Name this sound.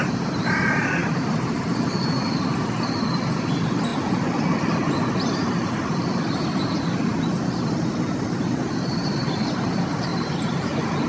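crow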